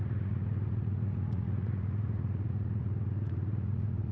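Truck engine idling steadily with a low, even rumble.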